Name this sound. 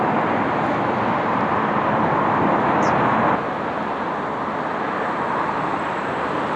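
river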